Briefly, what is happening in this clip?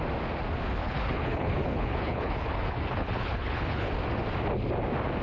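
Strong wind buffeting a helmet-mounted GoPro's microphone in a steady low rumble, over the hiss of a kiteboard planing across choppy water.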